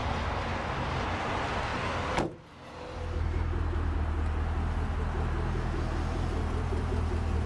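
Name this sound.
vehicle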